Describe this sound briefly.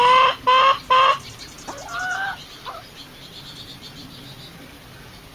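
Chickens calling in a run of loud, drawn-out, pitched squawks.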